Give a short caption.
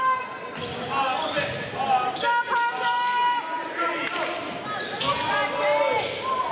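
Live high school basketball play in an echoing gym: a basketball bouncing on the hardwood court, sneakers squeaking, and players' and crowd voices.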